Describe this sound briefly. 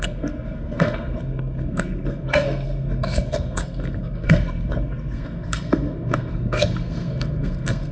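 Steel spoon clicking and scraping against a steel plate while stirring and scooping crunchy puffed-rice chatpat, with crisp crunching of the dry snack.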